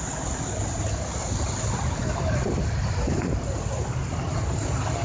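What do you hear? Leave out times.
Steady rushing of a flooded stream's fast, muddy water, with a low rumble underneath.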